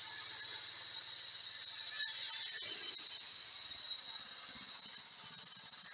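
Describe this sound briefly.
Band sawmill blade cutting lengthwise through a timber beam, a steady high-pitched squealing whine.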